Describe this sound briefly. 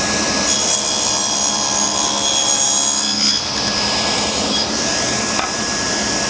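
Table saw with a quarter-inch dado blade starting up with a rising whine.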